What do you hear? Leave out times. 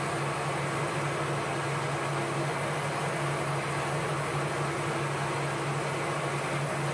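Metal lathe's motor and drive running steadily: a constant low drone with a fainter high whine, unchanged throughout.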